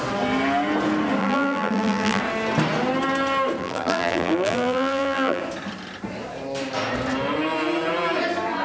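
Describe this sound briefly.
A group of calves bawling, many arching calls overlapping one after another.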